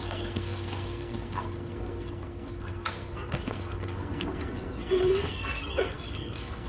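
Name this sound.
dog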